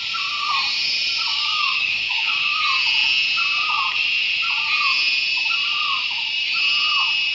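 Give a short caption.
Forest ambience.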